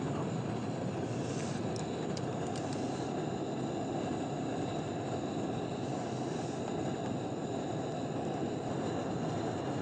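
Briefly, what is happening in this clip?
Stainless steel pot of ramen at a hard boil: a steady, loud rushing and bubbling.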